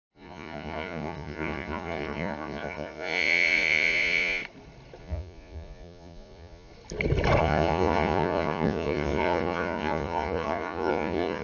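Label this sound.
scuba regulator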